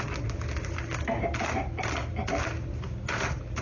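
A packaged bag of coffee being handled and rubbed, its wrapping crinkling and rustling in a string of short, sharp crackles.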